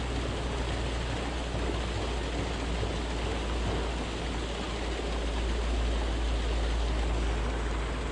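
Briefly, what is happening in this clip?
Steady rushing, splashing water with a low hum underneath, and two brief clicks.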